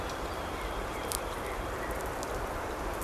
Utena, Lithuania, electro-sonic forest
electro-sonic atmospheres in a forest. captured with conventional microphones and electromagnetic listening antenna Priezor